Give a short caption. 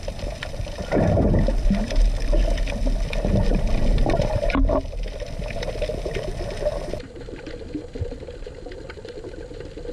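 Underwater sound of a freediver's dive, heard through an action camera's waterproof housing: water rushing and bubbling.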